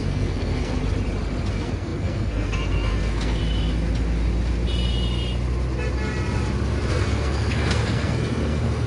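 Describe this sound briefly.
Road traffic heard from inside the flow: a steady low engine and road rumble.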